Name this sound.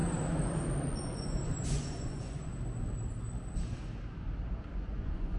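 street sweeper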